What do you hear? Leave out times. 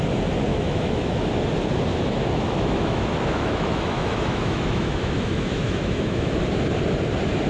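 Storm surf breaking and washing up a sandy shore.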